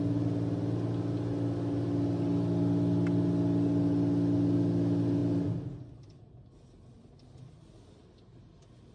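Automatic car wash rinse equipment running with a steady, multi-toned mechanical drone, heard from inside the car; it stops abruptly about five and a half seconds in.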